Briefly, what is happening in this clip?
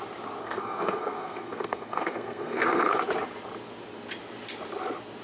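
Scattered clicks and clinks of a wrench and pliers working a brass elbow fitting tight onto a dishwasher water supply line.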